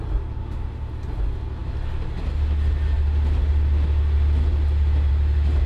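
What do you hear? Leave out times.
Inside a JR Shikoku 1500 series diesel railcar cruising at about 80 km/h: the steady running drone of its Komatsu SA6D140HE-2 diesel engine and its wheels on the rails, with a steady high whine and occasional sharp knocks.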